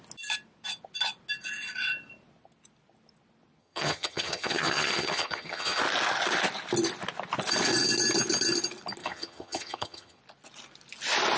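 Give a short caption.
A metal spoon clinking and scraping in a ceramic mug.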